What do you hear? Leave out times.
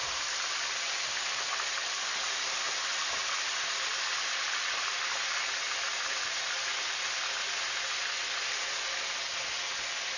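Chunks of raw meat frying in hot oil in a kazan.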